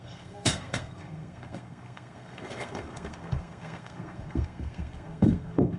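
A few short knocks and thumps over quiet room sound: one just under half a second in, then several close together near the end.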